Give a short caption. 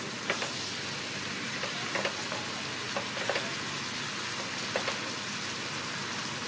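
Pork and diced vegetables sizzling in a nonstick frying pan while a wooden spatula stirs them.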